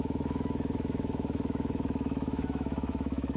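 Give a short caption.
Dirt bike engine running steadily while riding along, its note holding nearly constant throughout.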